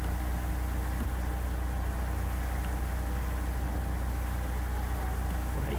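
Steady low hum with a faint hiss underneath, unchanging throughout: the constant background noise of the recording setup, with no other sound on top.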